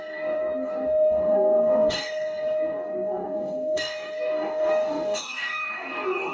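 A bell struck four times, about every one and a half to two seconds, each stroke ringing on as a clear sustained tone; the last stroke rings at a different pitch.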